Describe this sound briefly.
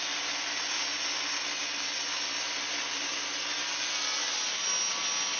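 Table saw with an 80-tooth carbide non-ferrous blade cutting through a thick solid aluminum bar, a loud steady cutting noise.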